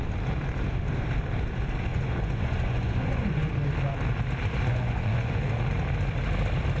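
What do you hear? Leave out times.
Piston engines and propellers of vintage high-wing light aircraft running steadily at taxi power as the planes roll past one after another.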